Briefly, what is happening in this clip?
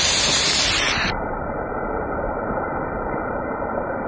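Steady rushing noise of riding a Vespa scooter on a wet road in heavy rain.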